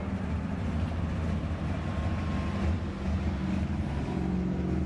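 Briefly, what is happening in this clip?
Cruising cars driving past on a street, engines rumbling low and steady.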